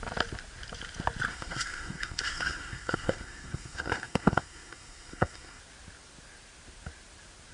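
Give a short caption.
Footsteps squelching and crackling in soft wet mud on a trail, irregular and close.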